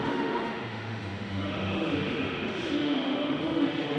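Steady background hubbub of a large swimming-pool crowd, with faint indistinct voices.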